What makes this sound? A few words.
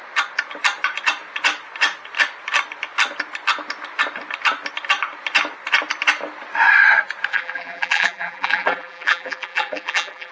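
oil pump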